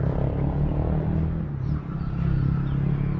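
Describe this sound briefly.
Road traffic: vehicle engines running past.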